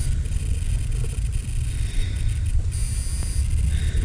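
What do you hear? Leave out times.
Wind rumbling steadily on the camera's microphone.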